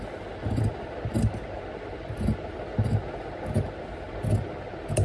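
Scissors snipping through fabric as a sleeve is cut out along a chalk line: a steady run of about eight short snips, roughly three every two seconds, the sharpest one near the end.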